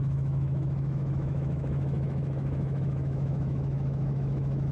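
Steady engine drone heard from inside an aircraft cabin in flight, one strong low hum with a rushing noise over it.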